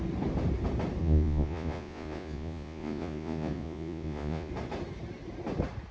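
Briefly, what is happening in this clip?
Double-deck electric passenger train running through the station.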